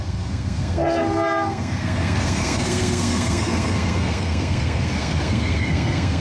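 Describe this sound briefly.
Double-stack intermodal freight train rolling past: a steady rumble and clickety-clack of wheels on rail joints.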